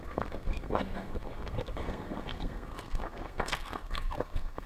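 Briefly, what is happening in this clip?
Close-miked eating sounds of a person biting into and chewing a soft steamed bun dipped in chili oil: wet mouth smacks and clicks at an irregular pace.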